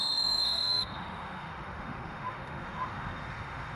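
Referee's whistle blown once, a steady shrill tone lasting about a second that cuts off sharply, signalling the play dead after a tackle.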